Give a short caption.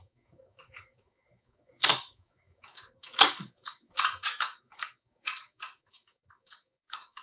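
Irregular sharp clicks and pops.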